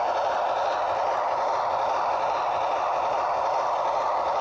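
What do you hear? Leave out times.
Model train running along its track, heard up close from a camera riding on it: a steady, even rattle of wheels on rail and the running motor.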